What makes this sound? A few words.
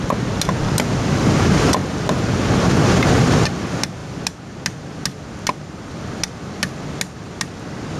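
machete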